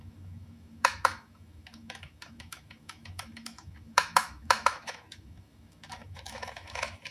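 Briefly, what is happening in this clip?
A LEGO Technic joystick worked by hand: hard plastic parts clicking and rattling as the stick and its linkage move, faint, with scattered sharp clicks and a few spells of quick rattling.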